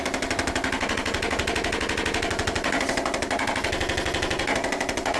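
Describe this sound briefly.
Handheld electric chiropractic adjusting instrument tapping rapidly against a person's back in a fast, even stream of taps.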